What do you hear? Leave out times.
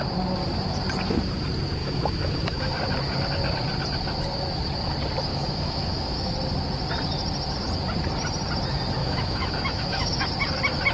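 Birds giving loud, harsh calls in rapid repeated series, in two bouts.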